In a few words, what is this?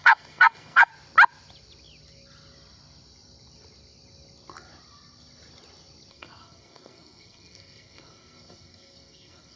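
turkey call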